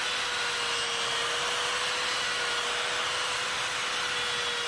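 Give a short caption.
Electric die grinder running continuously at high speed with a steady whine, its burr grinding into the wood of a bear carving. The pitch dips slightly now and then as the burr bites.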